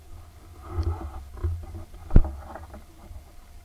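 Footsteps and brushing through leafy undergrowth, with a low rumble of wind and handling on the body-worn microphone and one sharp knock about two and a half seconds in.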